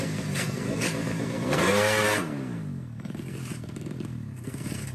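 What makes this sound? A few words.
motorcycle engine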